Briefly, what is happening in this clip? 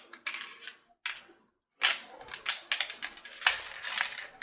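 Plastic back cover of a 3D printing pen being pried at with a tool along its snap-fit seam: a run of irregular sharp plastic clicks and scrapes.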